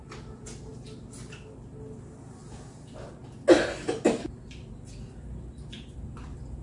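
A person coughing, a quick run of three coughs about three and a half seconds in, with faint scattered clicks around it.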